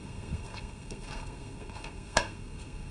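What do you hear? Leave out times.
A few faint, scattered clicks of a small Torx T5 screwdriver and tweezers against the tiny heat-sink screws as the screws are undone and lifted out.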